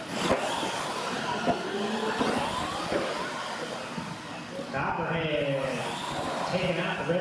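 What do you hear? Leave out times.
Radio-controlled monster trucks launching and racing down a concrete track.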